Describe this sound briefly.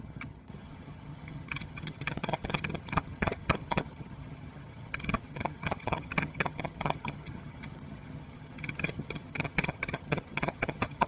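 A mallet striking a steel dapping punch to dome sterling silver flower blanks in a steel dapping block.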